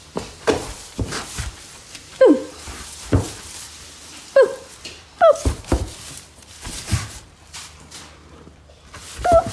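Young calf moving in a straw-bedded wooden pen: repeated knocks and thumps against the boards, with four short calls that drop quickly in pitch, the loudest about two and a half seconds in.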